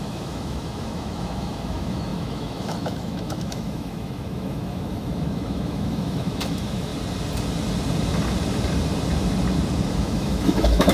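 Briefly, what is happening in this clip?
A low, dense mechanical rumble that slowly grows louder, played back through the installation's outdoor loudspeakers.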